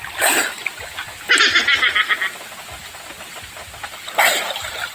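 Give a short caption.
Water splashing as a swimmer surfaces and moves through a shallow river, over the steady rush of the current.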